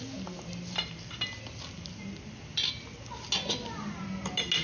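A few sharp clicks and light clinks, the loudest pair near the end, over a low steady background hum.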